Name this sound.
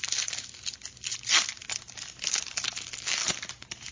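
card pack wrapper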